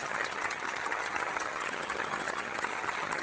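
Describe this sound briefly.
A crowd applauding steadily.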